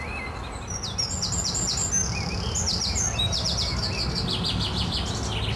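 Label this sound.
birds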